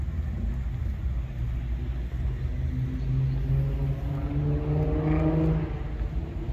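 A steady low rumble of car engines and traffic. From about two and a half seconds in, an engine note rises slowly for about three seconds, as a nearby car pulls away, and then stops.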